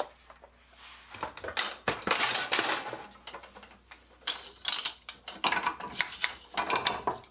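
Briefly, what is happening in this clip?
Irregular metal clinks and scrapes as a wrench tightens the self-locking pivot nut of a pair of steel hand hedge shears held in a vise, and the blades are worked open and shut. A couple of brief metallic rings come through.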